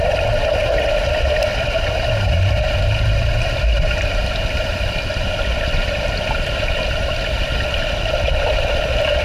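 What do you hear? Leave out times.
Underwater ambience heard through a camera's waterproof housing: a steady, muffled wash of water noise.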